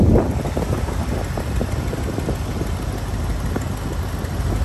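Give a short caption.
1987 Ford F-250's gasoline V8 idling steadily, heard with the hood open.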